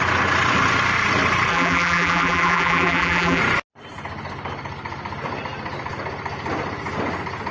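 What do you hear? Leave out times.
Eicher farm tractor's diesel engine running as it tows a trolley. It grows steadily louder as the tractor approaches and passes.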